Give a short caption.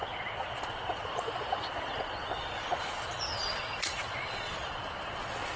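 Tin snips cutting through steel wire.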